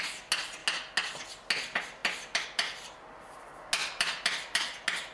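Chalk tapping and scraping on a blackboard while a formula is written: a quick series of sharp strokes, about three or four a second, with a short pause a little past halfway.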